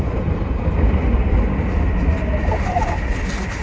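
Odakyu 3000 series electric train running slowly along the platform, heard from inside the driver's cab as a low rumble that slowly fades as it nears its stop at the end of the line. A faint steady high tone comes in about halfway.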